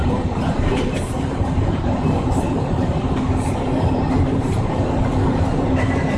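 Truck cab interior at highway speed: the engine drones and road noise fills the cab with a steady low hum, and the cab rattles now and then.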